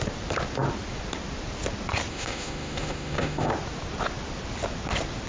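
Scattered small clicks and ticks over a steady room hiss, with a slightly louder click about five seconds in.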